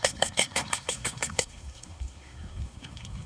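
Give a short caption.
Eggs being beaten with a metal utensil in a ceramic bowl.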